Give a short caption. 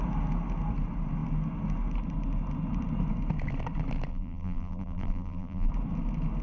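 Steady wind rumble on the camera microphone of a mountain bike descending at speed, with a few sharp knocks from the bike rattling over rough ground.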